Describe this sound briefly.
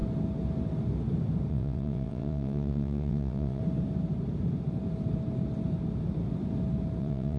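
Cabin noise of an Embraer E175 climbing after takeoff, heard from a window seat: the steady, deep rush of its GE CF34-8E turbofan engines and the airflow.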